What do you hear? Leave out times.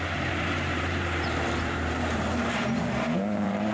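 Rally car engines revving hard as the cars take a bend one after another: the pitch climbs and drops again and again with gear changes and lifts off the throttle.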